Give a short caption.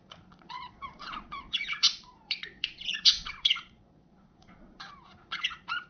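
Pet budgerigars chattering.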